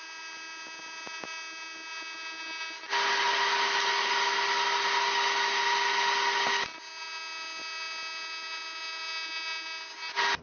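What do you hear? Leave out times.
AC TIG welding arc on aluminum from an HTP Invertig 221, a steady high-pitched buzz. It switches abruptly several times between louder and softer stretches.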